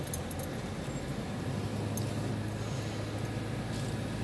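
Car engine and tyre noise heard from inside the cabin while driving: a steady low hum with no sharp events.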